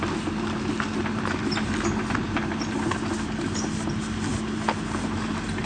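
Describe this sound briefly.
Diesel engine of an excavator running with a steady low drone.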